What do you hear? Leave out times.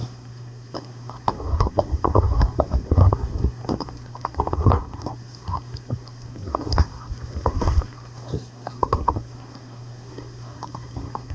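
A dog gnawing a raw marrow bone close to the microphone: irregular crunches, clicks and wet chewing.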